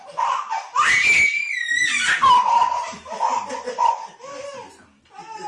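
Laughter in a small room, including a baby's laughing and a high squeal about a second in.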